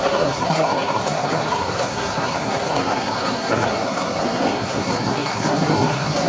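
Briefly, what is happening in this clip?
Welded wire mesh machine running, its row of electrodes spot-welding the wire mesh.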